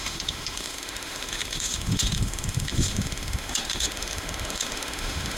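Bicycle ride noise: rattling and scattered sharp clicks under a low rumble, with three loud clicks about two, four and five seconds in.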